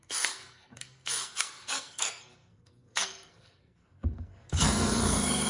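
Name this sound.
cordless drill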